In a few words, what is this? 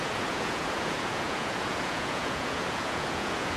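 river rapids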